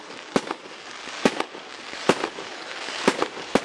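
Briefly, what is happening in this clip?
Aerial fireworks going off in rapid succession.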